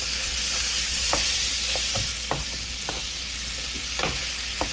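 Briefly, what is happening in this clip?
Ground beef sizzling as it browns in a nonstick skillet, with a spatula scraping and tapping against the pan many times as the meat is broken up and stirred.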